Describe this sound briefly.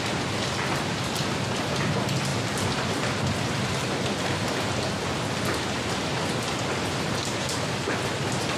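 Steady rain.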